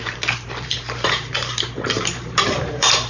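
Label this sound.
dishes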